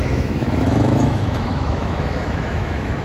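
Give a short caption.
Steady outdoor rumble of wind and road traffic.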